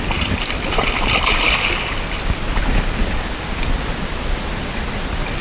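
Water splashing and swirling as a hooked flathead catfish thrashes at the surface in shallow water, most in the first couple of seconds, with wind rumbling on the microphone.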